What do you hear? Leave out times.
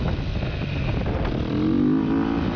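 Dirt bike engine revving while riding.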